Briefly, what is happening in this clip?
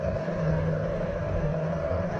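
Camera drone's motors and propellers heard from on board: a steady hum and buzz whose pitch wavers slightly as the aircraft manoeuvres.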